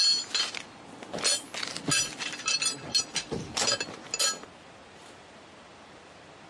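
Metal tent pegs clinking against one another as they are gathered up and dropped into a cloth bag: a dozen or so bright, ringing clinks that stop about two-thirds of the way through.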